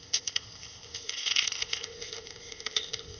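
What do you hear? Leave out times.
Scattered light metallic clicks as a steel carabiner and a glue-in bolt's hanger are handled in the broken-out hole.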